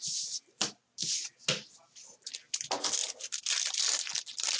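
Foil trading-card pack being torn open by hand, its wrapper crinkling. Short rips and a few sharp crackles come first, then a denser stretch of crinkling near the end.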